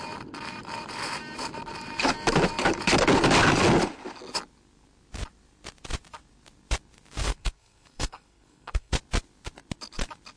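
Model plane's electric motor running with a steady whine, then about two seconds in a loud rough rush of noise lasting about two seconds as the plane comes down into tall grass. After it stops, scattered single sharp clicks.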